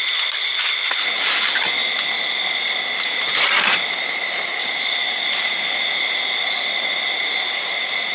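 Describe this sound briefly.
Steady chorus of forest insects.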